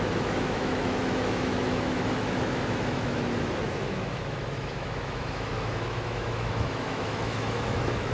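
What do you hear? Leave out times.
Fendt 936 tractor's diesel engine running steadily while it works with a Wienhoff tridem slurry tanker.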